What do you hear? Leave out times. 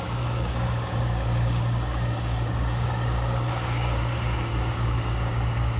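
Diesel engines of small crawler bulldozers running steadily while pushing earth, with other heavy earthmoving machinery running alongside: a continuous low drone.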